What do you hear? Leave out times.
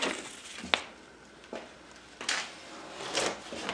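A hand tool rasping and cutting at plywood in short strokes.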